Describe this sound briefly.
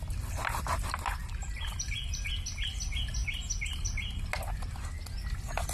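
A knife cutting a chicken apart on a steel plate, with scattered sharp clicks and knocks of the blade on the plate and bone.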